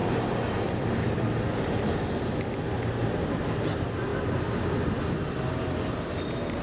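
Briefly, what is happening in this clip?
Rail vehicle running with its wheels squealing.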